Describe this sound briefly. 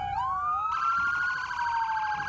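Several police vehicle sirens sounding at once, their wails rising and falling and overlapping.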